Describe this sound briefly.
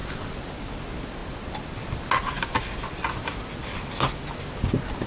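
Light handling of a CD and album packaging: a few separate clicks and taps.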